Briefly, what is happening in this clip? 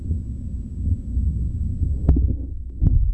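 Muffled low rumble of flowing water picked up by a submerged camera.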